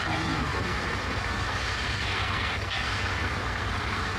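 Steady low drone of 4x4 vehicle engines running, with an even hiss over it and a couple of brief clicks, one right at the start and one about three seconds in.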